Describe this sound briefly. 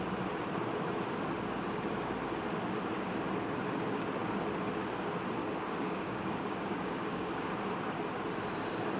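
Electric fan running: a steady, even whooshing hiss with a faint hum underneath.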